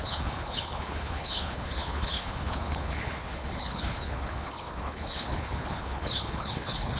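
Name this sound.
birds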